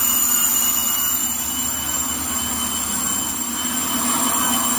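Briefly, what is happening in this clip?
Kitchen-towel rewinding and edge-embossing machine running at steady speed: a constant mechanical hum with several steady high-pitched whines from its drives.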